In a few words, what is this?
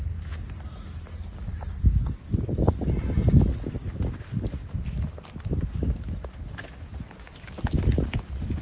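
hoofsteps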